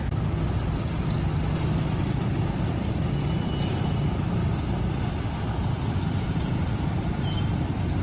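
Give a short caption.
Road traffic noise: a steady low rumble of vehicle engines and tyres, with no voices.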